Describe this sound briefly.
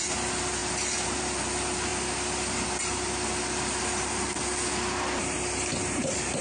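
A long-handled scraper knocking and scraping barnacle crust off a sailing yacht's hull.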